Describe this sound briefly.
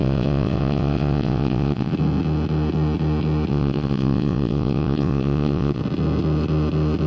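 Akai Rhythm Wolf drum machine's beat run through a Time Box GLITCH pedal, with the glitch effect engaged. The drums are chopped into a dense, rapidly repeating noisy stutter over a droning low tone.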